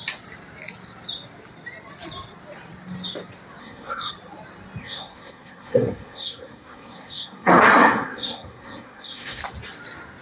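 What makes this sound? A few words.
bird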